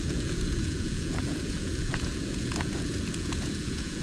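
Onions sizzling in a frying pan over a portable gas camp burner: a steady hiss over a low rumble, with scattered sharp ticks throughout.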